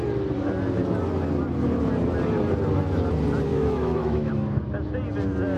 Silverstone Circuit, Towcester, UK - world superbikes 2002 ... qualifying ...
world superbikes 2002 ... qualifying ... one point stereo to sony minidisk ... commentary ... time approximate ... session may have been stopped for bad weather ...
England, UK, 25 June, 11:00